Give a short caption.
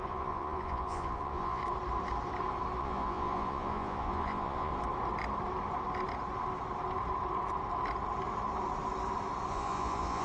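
Riding noise from a camera mounted on a moving bicycle: a steady rush of wind and tyre-on-road noise with low rumble and a constant hum, broken by a few light clicks and rattles.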